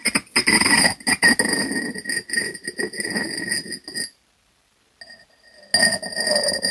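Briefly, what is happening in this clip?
Glazed ceramic lid twisted and rubbed round on the rim of a ceramic jar.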